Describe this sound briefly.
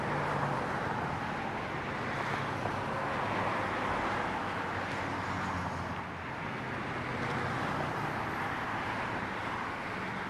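Road traffic going by: tyre and engine noise swelling and fading as vehicles pass one after another.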